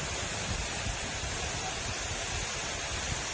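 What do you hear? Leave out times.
Steady rain falling on water, an even continuous hiss with no change in level.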